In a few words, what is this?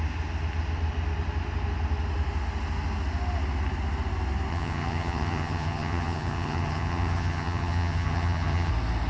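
truck engine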